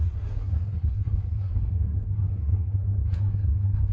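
Steady low rumble of a Schindler elevator car travelling in its shaft, heard from inside the car, with a single click near the end.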